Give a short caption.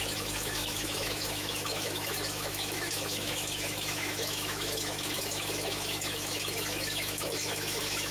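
Steady trickling and small splashes of water in a koi pond, over a low, steady hum.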